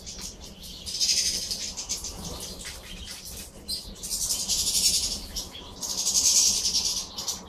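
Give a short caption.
A flock of European goldfinches twittering and chattering at a feeding spot.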